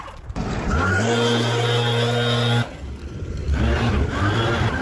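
Small gas engine of lawn equipment revving up about a second in and running steadily at high speed, breaking off abruptly near the middle and revving up again toward the end.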